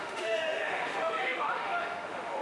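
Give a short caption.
Crowd and cornermen shouting over one another at a boxing bout, with a few sharp thuds of gloved punches landing.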